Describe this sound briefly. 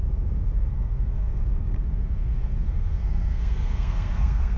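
Steady low rumble of road and engine noise inside a moving car's cabin.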